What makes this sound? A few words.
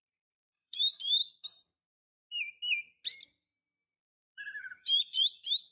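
magpie-robin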